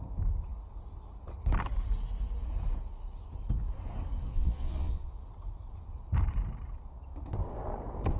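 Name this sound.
skatepark riding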